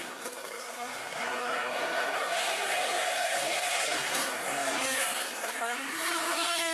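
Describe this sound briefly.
Several vintage racing snowmobiles' two-stroke engines running hard as the sleds pass one after another.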